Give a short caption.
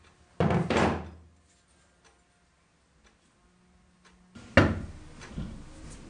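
Metal workshop handling sounds: a few clunks and knocks as parts are worked on an electric motor and its pulley.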